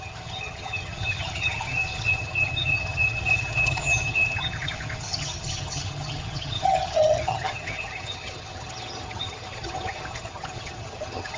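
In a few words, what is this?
bird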